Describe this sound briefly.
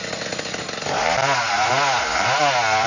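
Two-stroke chainsaw ripping lengthwise through an ulin (Borneo ironwood) log, the engine labouring under load with its pitch wavering.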